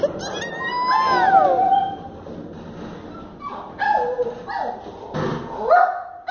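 A dog whining, with a high cry falling in pitch about a second in, then a string of short barks or yips in the second half.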